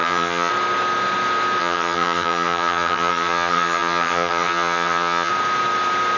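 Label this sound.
milling machine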